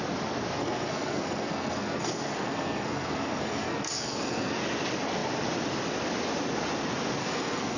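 A forklift moving with a loaded pallet, under a steady loud rushing noise, with two sharp metallic clanks about two seconds apart, the second just past halfway.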